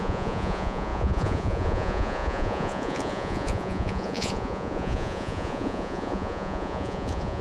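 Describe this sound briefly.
Stream water running, a steady rush.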